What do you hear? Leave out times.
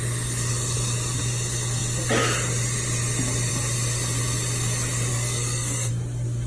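Steady hiss and hum of dental equipment.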